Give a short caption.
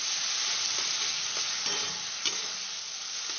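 Sauce-coated onion and capsicum sizzling steadily in a hot wok while a spatula stirs and scrapes them around the pan. A few sharp clicks of the spatula against the metal.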